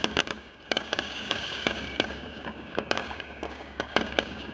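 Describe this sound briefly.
Many fireworks going off across a neighbourhood at once.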